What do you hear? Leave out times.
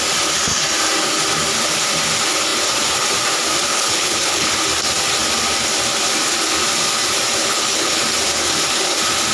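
Electric drain-cleaning machine running steadily, its motor spinning a coiled steel cable that is fed into a clogged bathroom floor drain.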